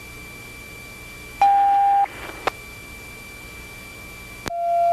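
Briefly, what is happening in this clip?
Police radio channel between transmissions.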